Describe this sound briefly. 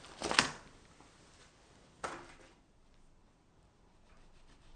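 Metal sheet pans handled with a few sharp knocks, and paper crinkling and rubbing against a baked sponge cake.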